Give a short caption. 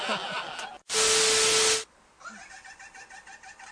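Brief laughter.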